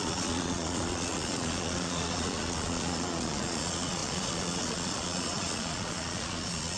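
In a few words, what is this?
engine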